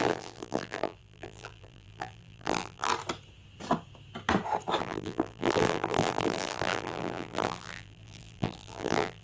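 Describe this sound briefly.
Cardboard box and plastic blister packaging of a label maker being handled and opened: irregular scraping, tearing and crinkling with sharp snaps and taps.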